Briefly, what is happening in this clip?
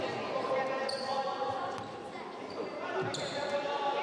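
A handball bouncing repeatedly on a wooden sports-hall floor as players dribble and pass. Voices of players and spectators run throughout, echoing in the large hall.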